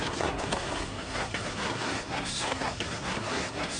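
Scuffling and scraping on gravelly dirt as a person throws himself down and writhes on the ground, an uneven crackling rustle with no voice.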